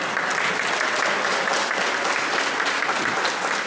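Congregation applauding: many hands clapping in a dense patter that starts suddenly.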